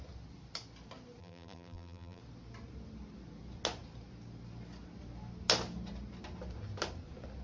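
Four sharp clicks and taps from a soldering iron and a TV circuit board being handled while the board is soldered. The loudest click comes about two thirds of the way through. A low steady hum runs underneath.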